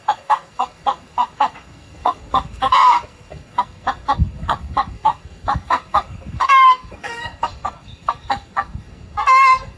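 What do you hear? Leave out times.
Naked-neck hen cackling.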